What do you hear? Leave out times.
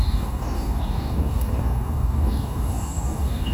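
Small birds chirping faintly over a steady low outdoor rumble.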